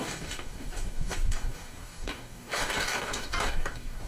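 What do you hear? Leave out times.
Painted sheet-steel tool cart frame parts knocking and clicking together as a crossbar is fitted and bolted onto the legs.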